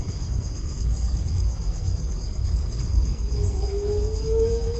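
Crickets chirping in a steady, rapidly pulsing high-pitched rhythm, with a faint held low tone underneath that slides slightly upward in the second half.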